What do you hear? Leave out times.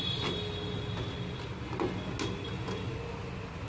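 Hands working inside a desktop computer case, fitting parts and tucking cables around the motherboard. Scattered light clicks.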